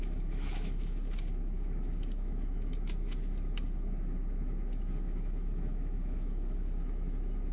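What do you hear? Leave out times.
Vehicle engine idling with a steady low rumble.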